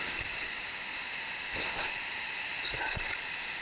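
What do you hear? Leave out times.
Steady underwater hiss picked up by a camera under the water.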